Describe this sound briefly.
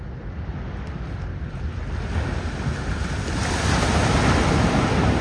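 Small waves washing onto the beach, with wind buffeting the microphone as a low rumble.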